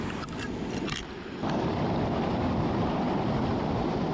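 Sea surf washing and breaking over rocks in a heavy swell, with wind on the microphone. A few short knocks come in the first second or so, and the surf noise jumps suddenly louder about one and a half seconds in.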